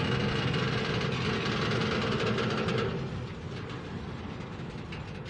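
Freight train rolling past on the rails: a loud rumble for about three seconds, then quieter, with scattered clicks near the end.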